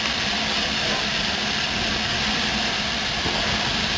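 Steam locomotive built at Crewe in 1948, standing with steam up: a steady hiss of steam over a low, even hum.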